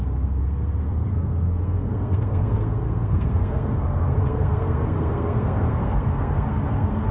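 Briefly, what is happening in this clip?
Car driving on a winter road, heard from inside the cabin: a steady low rumble of engine and tyre noise, with a few brief clicks.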